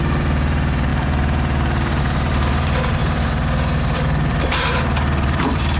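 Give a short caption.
DAF XF 480 truck's diesel engine running steadily to power the Kennis loading crane's hydraulics, with a few knocks and clanks from the crane and its grab as it swings and sets down a pack of paving stones.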